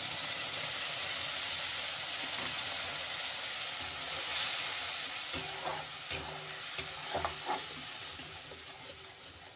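Wet kharkol-leaf paste poured into hot oil in a metal kadai: a loud sizzle that starts suddenly and slowly dies down. From about four seconds in, a steel spatula stirs the paste with several sharp scrapes and clicks against the pan.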